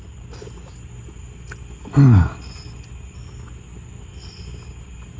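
Crickets chirping steadily as a high, continuous trill. About one and a half seconds in, a man's voice gives one short sound that falls in pitch.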